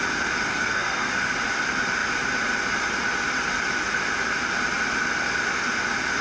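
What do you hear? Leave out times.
Loud, steady whir of a Black+Decker countertop blender running continuously at one speed, blending pineapple peel, ginger and green pepper in water.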